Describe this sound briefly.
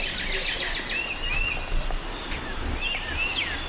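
Songbirds singing in a morning chorus: many quick, overlapping chirps and sweeping whistled notes.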